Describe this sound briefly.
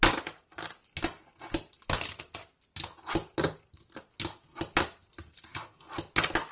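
Berlinwood green camo fingerboard clacking and rolling on a tabletop under the fingers.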